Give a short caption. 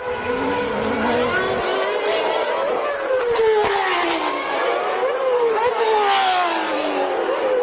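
Formula One cars' high-revving racing engines passing one after another, each engine note rising as the car accelerates and dropping in pitch as it goes by, several cars overlapping.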